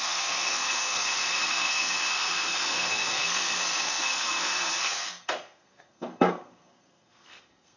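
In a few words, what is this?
electric drill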